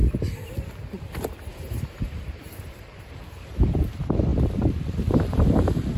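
Wind buffeting the microphone, a deep rumble in two gusts: one over the first second and a half, the other building from about four seconds in, with calmer noise between.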